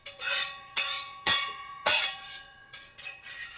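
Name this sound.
spoon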